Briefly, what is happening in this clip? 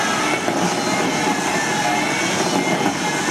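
A large fireworks barrage heard through a television broadcast as a steady, dense rumble and crackle with no single bang standing out.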